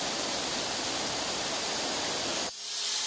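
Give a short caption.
Handheld angle grinder grinding the cut edge of a granite countertop's sink opening.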